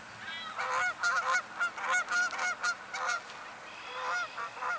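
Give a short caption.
A flock of geese honking.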